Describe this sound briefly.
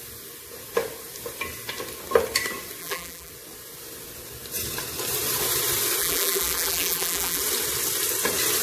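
Onions and ginger-garlic paste frying in oil in an aluminium pressure cooker.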